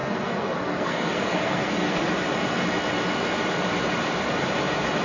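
Motor drive of an automated bottle measurement machine moving its bottle platter down, a steady whine of several tones that starts about half a second in and cuts off just before the end, over a constant machine hiss.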